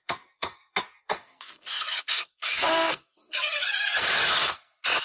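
Cordless drill driving screws into a wooden 2x4 brace in four bursts of spinning, one winding down in pitch as the trigger is released. Before the drill starts there are about five sharp knocks on the wood.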